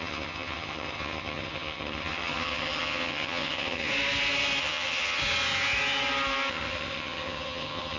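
Snowmobile engines revving up hard about two seconds in as the sleds launch onto the water. They then hold a high, steady pitch while skimming across it, with the rushing hiss of spray.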